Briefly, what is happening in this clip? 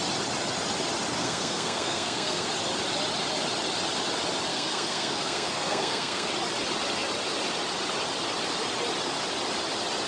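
Waterfall cascading down tiers of rock: a steady, unbroken rush of falling water.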